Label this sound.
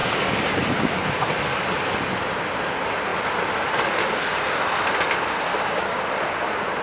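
train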